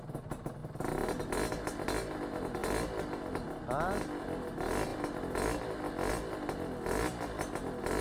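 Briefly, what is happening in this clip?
Honda Nova Dash 125 single-cylinder two-stroke engine running through a DBS expansion-chamber exhaust.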